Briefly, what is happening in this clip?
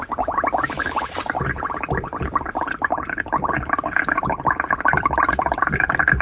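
Blowing through a straw into a tub of yellow ink mixture, bubbling continuously as foam builds up on the surface.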